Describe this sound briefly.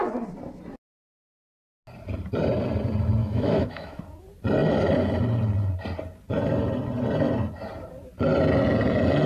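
Dogs barking in three separate recordings.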